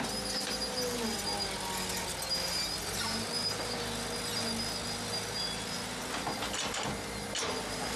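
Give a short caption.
Small tracked excavator's diesel engine running steadily, its note dipping and rising as the hydraulics take load, while the bucket churns wet concrete mortar in a steel mixing box. Several sharp metallic clanks sound as the bucket knocks against the box.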